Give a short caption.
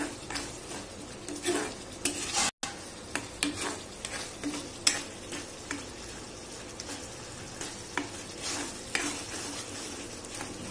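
A steel spoon stirs and scrapes thick masala paste frying in oil in a steel kadai, clinking often against the pan over a steady sizzle.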